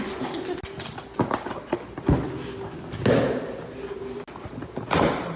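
Packing tape on a cardboard box being punctured and ripped open with a ballpoint pen: several sharp cracks and tears, the loudest two about two and a half and four and a half seconds in.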